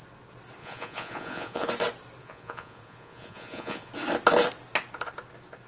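Small triangular needle file rasping across a pipe stem in a few short, uneven strokes, the loudest about four and a half seconds in, deepening a scribed line that marks the stem's button.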